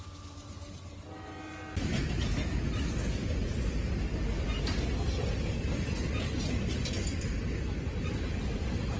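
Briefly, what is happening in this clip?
CSX freight locomotive's air horn sounding several blasts, its chord sliding down in pitch in the later ones as it passes.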